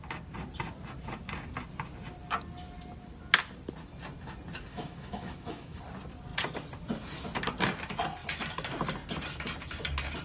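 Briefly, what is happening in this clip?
Hand tools and loose metal parts clinking, tapping and scraping on the sheet-steel chassis of an LCD monitor being taken apart with a screwdriver and pliers.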